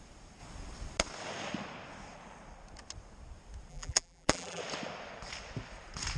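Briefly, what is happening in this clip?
Sharp rifle-shot reports on a range.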